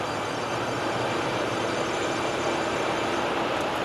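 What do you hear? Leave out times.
Steady road noise of a car driving on the motorway: tyre and wind noise that stays even throughout.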